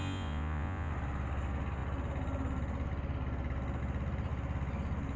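Engine of a passenger vehicle running steadily with road noise, heard from inside the moving vehicle, with a low pulsing engine note. A brief high tone sounds right at the start.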